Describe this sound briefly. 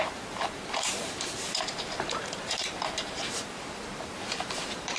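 Irregular light clicks and taps from handling the hard plastic head shell of a 1992 Playskool Teddy Ruxpin, with a screwdriver working at the screws that hold the head together.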